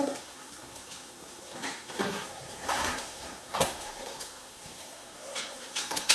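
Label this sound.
high chair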